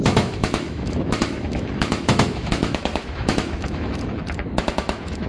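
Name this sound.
autocannon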